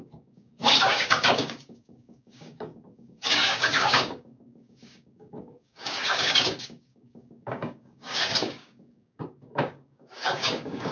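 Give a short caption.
A half-inch bead molding plane cutting a bead along the edge of a cherry board.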